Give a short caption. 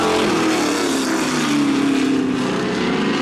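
Sportsman stock car engines racing on a short oval, two cars running close together. The engine note climbs on the straights and drops as they lift for the turns, over and over.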